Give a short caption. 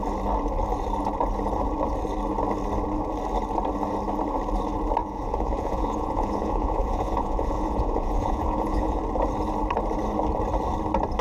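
Steady, muffled rumble of wind and road noise from a bicycle rolling along a paved street, with a few small clicks and rattles from the bike over bumps.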